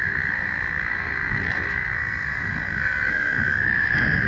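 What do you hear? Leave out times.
American toads trilling: long, steady high-pitched trills from several males that overlap.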